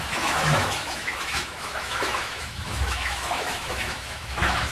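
Water sloshing and splashing as a caver moves backwards through a flooded, muddy cave passage, in irregular splashes with low knocks and bumps of body and gear.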